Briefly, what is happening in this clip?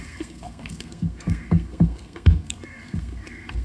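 Close-miked chewing of a mouthful of biryani rice eaten by hand, with wet mouth clicks, smacks and small crunches coming at irregular intervals.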